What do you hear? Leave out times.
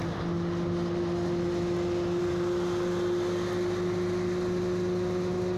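Road vehicle's engine droning at cruising speed over steady road noise.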